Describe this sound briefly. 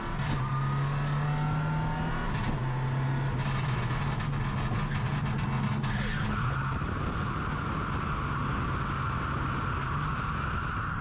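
Subaru WRX STI rally car's turbocharged flat-four engine heard from inside the cabin, revving up and dropping in pitch at each gear change.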